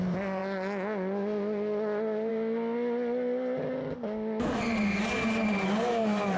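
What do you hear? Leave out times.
Peugeot 208 VTi R2 rally car, its naturally aspirated 1.6-litre four-cylinder engine revving hard and changing gear, the note rising and falling as it brakes for and accelerates out of tight bends.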